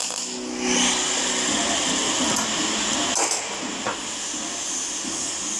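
MIG welding arc crackling for the first half-second or so of a flat-position weld, then stopping as the bead ends. Afterwards a steady hiss, with a sharp click about three seconds in.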